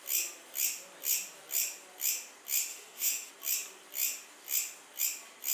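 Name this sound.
katydid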